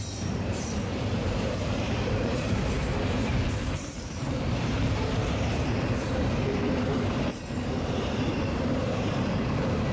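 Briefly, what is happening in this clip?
Double-stack intermodal freight train's well cars rolling past at close range: a steady loud rumble and rattle of steel wheels on the rail, dipping briefly a few times as gaps between cars go by.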